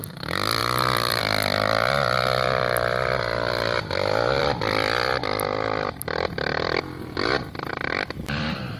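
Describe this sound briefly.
Dirt bike engine revving, its pitch rising and falling over and over as the rider works the throttle across loose dirt, with a long drop in revs early on.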